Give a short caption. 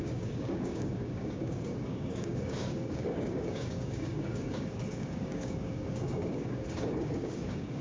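Interior ride noise of a Melbourne High Capacity Metro Train carriage running along the line: a steady rumble of wheels on rail, with scattered short clicks and a faint steady hum.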